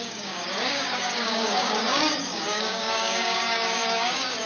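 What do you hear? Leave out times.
Micro quadcopter's four small brushless motors (1811 2900kv) spinning 5030 propellers, a buzzing whine whose pitch keeps rising and falling as the throttle changes in flight. A steady high-pitched tone sits underneath throughout.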